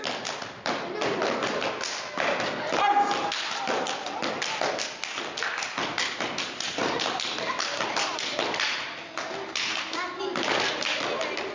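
Stepping: several men stamping their feet and clapping together in a fast percussive rhythm, with a few short vocal calls mixed in.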